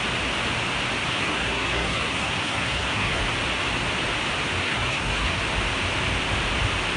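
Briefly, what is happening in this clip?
Steady, even hiss of background noise, the noisy track of a poor recording, with nothing else standing out.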